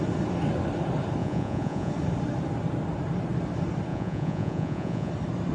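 Airliner's jet engines running as it rolls through deep standing water on a flooded runway, with a steady, noisy rush of spray thrown up by the wheels.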